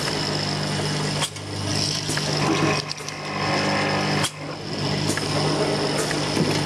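Two-head bottle filling and capping line running: a steady motor hum with constant mechanical rattling and clicking, and a sharp clack roughly every three seconds, at the start, just under one and a half seconds in, and near four and a half seconds in.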